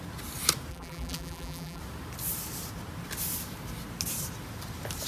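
Trading cards being handled on a tabletop: a light tap about half a second in, then three short sliding swishes as cards are drawn and moved across the table.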